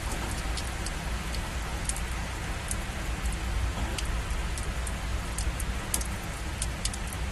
Maribor, Pekre, Pekrska gorca - rain shower at Pekrska chapel
Pekrska gorca is a small chapel on a hill with a nice view over Maribor. the hum of the city can be heard everywhere here, the hills around town seem to reflect the noise of the city. suddenly it started to rain.
(SD702 DPA4060)